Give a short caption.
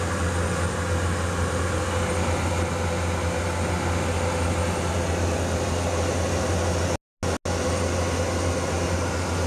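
Steady engine and propeller drone of a light aircraft in flight, heard inside the cabin, with a deep hum and a constant mid-pitched tone.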